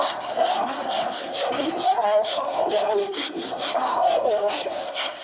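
Hand sawing or rasping of wood or bamboo: fast, even back-and-forth strokes, about five a second, with a squealing pitch that rises and falls with each stroke.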